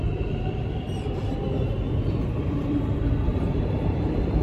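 North East Line metro train running underground, heard from inside the carriage: a steady rumble of wheels and running gear that grows a little louder.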